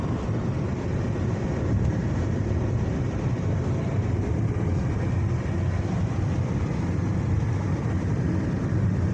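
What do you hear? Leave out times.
Steady road and wind noise of a car driving at speed, heard from inside the cabin.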